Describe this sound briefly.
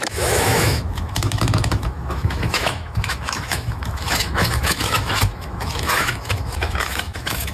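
Close-miked fingernail taps and clicks on a plastic ring-bound photocard binder, with plastic card sleeves rustling as its pages are flipped.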